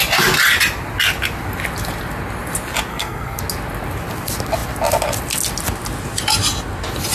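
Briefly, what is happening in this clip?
Clicks and clinks of opened tuna tins and their metal lids being handled over a pot as the tuna is pressed out.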